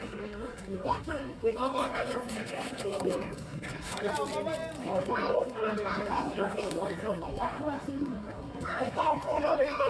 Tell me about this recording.
… a few minutes from a long speech by a local pastor…